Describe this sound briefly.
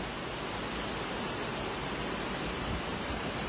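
Torrential rain and brown floodwater rushing through a street, heard as a steady, even hiss that never lets up.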